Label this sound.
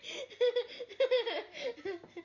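laughter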